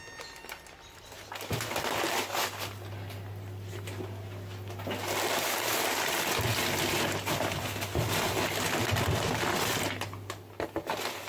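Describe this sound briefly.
Plastic shopping bags crinkling and rustling in spells as groceries are unpacked, with a few sharp knocks as items are set down on a kitchen counter, over a low steady hum.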